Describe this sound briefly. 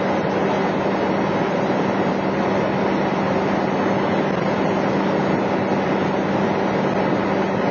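Bucket truck's engine running steadily: a constant drone with a steady low hum and no change in speed.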